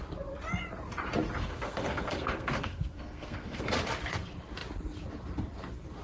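A kitten gives one short, faint meow about half a second in. Scattered light taps and clicks are heard around it.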